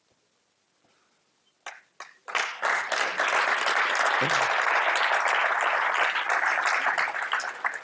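Audience applause: a second or two of silence, then a few scattered claps that swell into full applause and thin out again to a few last claps near the end.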